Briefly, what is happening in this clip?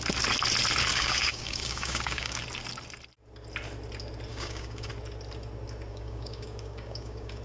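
Hot oil sizzling as breadcrumb-coated stuffed mushrooms fry, heard in two stretches.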